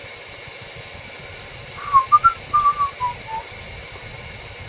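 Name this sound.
whistling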